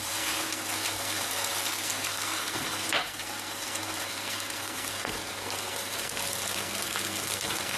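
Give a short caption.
Crepe batter frying in a hot pan.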